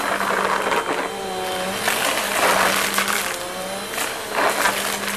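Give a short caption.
Bissell PowerForce upright vacuum cleaner running on carpet.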